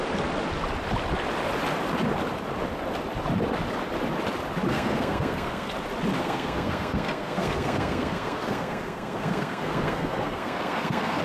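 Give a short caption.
Fast tidal current rushing and small waves breaking and splashing around a kayak, with wind buffeting the microphone. The water noise surges and eases unevenly throughout.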